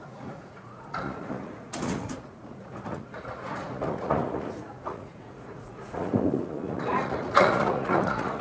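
Indistinct chatter of bowlers and onlookers in a bowling hall. A couple of knocks from the lanes are heard, one about six seconds in.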